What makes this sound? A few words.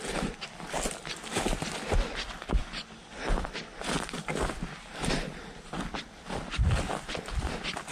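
footsteps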